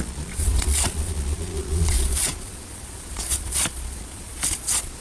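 Baseball trading cards being slid one at a time off a hand-held stack, making a short papery swish with each card, about seven times at an uneven pace.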